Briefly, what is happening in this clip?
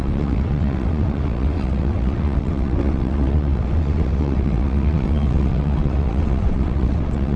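Freight train of tank cars rolling steadily past, heard from inside a car: a continuous low rumble of steel wheels on rail, with scattered clicks of wheels passing over rail joints.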